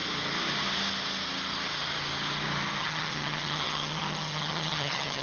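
Loud pulling-tractor engine running hard, a dense roar whose pitch wavers and then drops near the end as the engine eases off.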